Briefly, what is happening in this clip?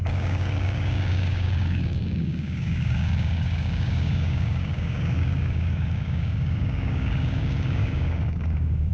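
P-51 Mustang's Packard Merlin V-12 engine and propeller running steadily, heard from inside the cockpit in flight.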